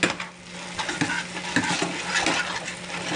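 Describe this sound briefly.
Sliced onions sizzling in a stainless-steel skillet over high heat, stirred and scraped with metal tongs.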